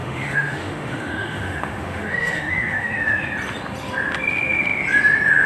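Birds chirping: a string of short, clear whistled notes at varying pitches over a low outdoor hiss.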